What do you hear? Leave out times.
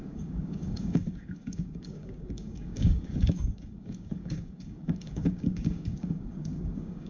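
Eurasian tree sparrows pecking sunflower seeds from a stainless steel tray: quick, irregular taps and clicks of beaks on metal and seed.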